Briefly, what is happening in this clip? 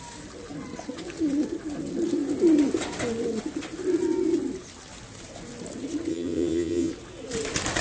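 A flock of domestic pigeons cooing: low, throaty calls repeating and overlapping one another.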